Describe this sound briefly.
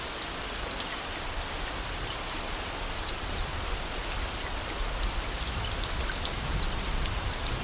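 Steady rain falling, a dense even patter.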